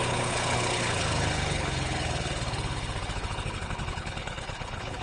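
Onan QG 4000 RV onboard generator engine, run briefly after an oil change to circulate the new oil, being shut off. It runs steadily at first, then from about one and a half seconds in it winds down, its pitch falling and its beats slowing.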